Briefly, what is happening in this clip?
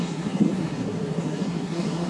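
An engine idling steadily, a low even drone.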